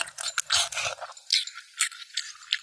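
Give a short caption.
Someone eating stewed lamb ribs and radish.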